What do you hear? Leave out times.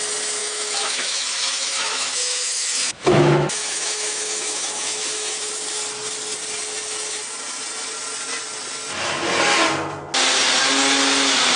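Electric arc welding on a steel smoker firebox: the arc hisses and crackles steadily through several welding passes, each cut off abruptly.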